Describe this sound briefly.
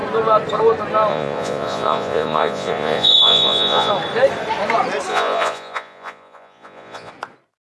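A man talking without pause over arena background noise.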